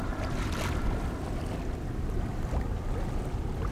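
Steady wind buffeting the microphone, with water washing around the boat.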